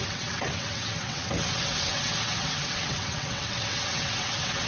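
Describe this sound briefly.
Tomatoes and green chillies sizzling in oil and spice masala in a nonstick kadai while a spatula stirs them, the stage where the tomatoes are cooked down in the masala.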